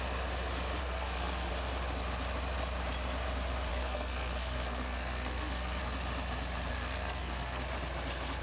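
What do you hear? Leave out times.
Massey Ferguson tractor's diesel engine running steadily, with a strong low drone.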